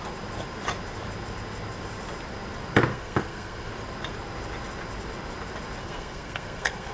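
A few faint, scattered clicks as the small centre screw that holds a loudspeaker's spider to its cone is turned out by hand, with a louder double click about two and a half seconds in.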